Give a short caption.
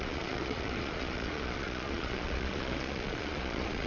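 Softer running water with small birds chirping.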